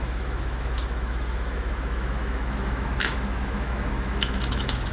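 A small bell on a feathered cat wand toy jingling in a few short tinkles: one about a second in, a stronger one near three seconds, and a quick run near the end, over a steady low hum.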